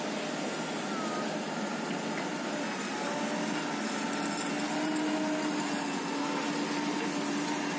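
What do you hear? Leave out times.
JCB 3DX backhoe loader's diesel engine running steadily under load while the backhoe digs soil, its pitch drifting slightly up and down as the hydraulics work.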